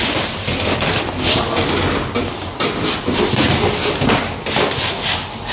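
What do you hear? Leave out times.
Hands rubbing and pressing over a cotton T-shirt on a person's back, a string of short brushing strokes.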